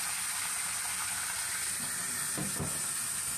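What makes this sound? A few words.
carpet cleaner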